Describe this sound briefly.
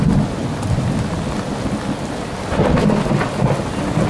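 Thunderstorm.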